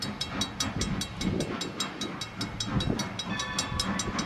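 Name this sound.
steam locomotive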